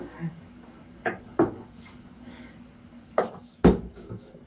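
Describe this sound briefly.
Plastic litter scoop scraping and digging through cat litter in a litter box, with scattered clicks and knocks of the scoop against the box.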